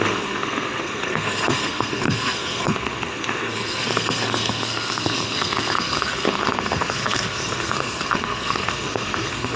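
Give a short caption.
Rain falling with a steady hiss.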